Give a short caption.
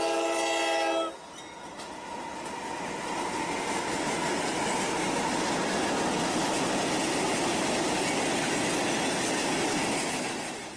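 Train horn sounding four blasts of a multi-tone chord.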